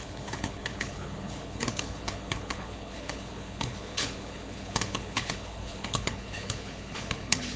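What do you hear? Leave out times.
Popcorn kernels popping inside a covered stainless-steel casserole pot with a glass lid: an irregular stream of sharp pops and taps against the lid over a low steady hum.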